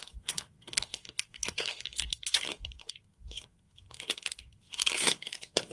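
Small clear plastic parts bags crinkling as they are handled and opened, in irregular crackles, with a denser stretch of rustling about four and a half seconds in.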